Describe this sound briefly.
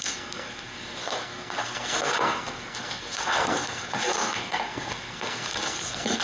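Handling sounds of a sheet of patterned paper rustling and sliding against a clear plastic stamp case as it is pulled out and pushed back in, with scattered light clicks and taps of the plastic.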